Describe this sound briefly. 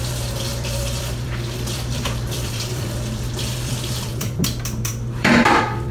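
Kitchen tap running into a sink while metal tongs are rinsed.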